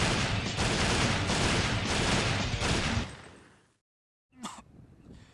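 Loud, sustained rapid gunfire like a machine-gun burst, lasting about three and a half seconds and then fading away. About a second later comes one short, sharp report, then low background noise.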